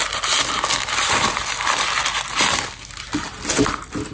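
Tissue paper crinkling and rustling as it is pulled out of a pair of shoes. It dies down after about three seconds to a few short crackles.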